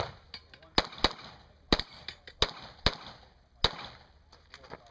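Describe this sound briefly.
Pistol shots fired in quick pairs and singles, sharp cracks at uneven spacing, with short pauses as the shooter moves between shooting positions.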